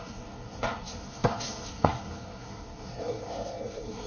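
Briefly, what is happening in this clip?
A ball knocking against a cricket bat and a hard floor: six sharp, irregularly spaced knocks.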